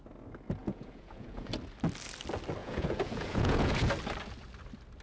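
Handling noise from a dashcam being picked up and moved: a few sharp knocks, then rubbing, scraping and rumbling on the microphone that is loudest about three and a half seconds in.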